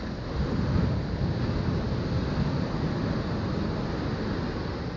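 Ocean surf washing up the beach, with wind rumbling on the microphone; the wash swells about a second in.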